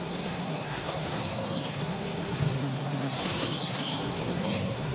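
A bird calling faintly with short, high, falling whistles: two in quick succession about one and a half seconds in and another near the end. There is a faint low hum underneath and a brief rustle in the middle.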